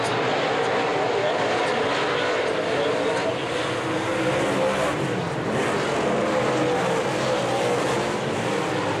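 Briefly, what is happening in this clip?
A pack of USRA A-Modified dirt-track race cars running laps, their V8 engines rising and falling in pitch as they power through the turns.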